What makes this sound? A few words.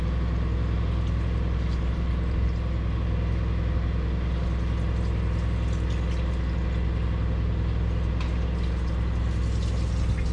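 engine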